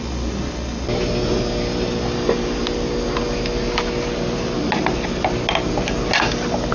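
Scattered small clicks and taps of a phoroptor's metal parts and small hand tools being handled as its screws and fittings are worked, thickest in the second half, over a faint steady hum that starts about a second in.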